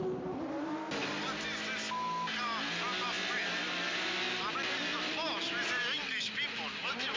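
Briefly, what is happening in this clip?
Race car engine heard from inside the roll-caged cockpit, revving up and falling back over and over as the car is driven hard on snow.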